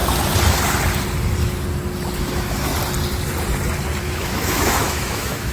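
Small, gentle waves lapping and washing onto a shell-and-pebble beach, swelling twice, with wind rumbling on the microphone and a faint steady hum underneath.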